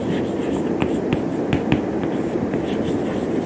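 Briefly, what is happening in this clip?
Chalk writing on a chalkboard: faint scratching.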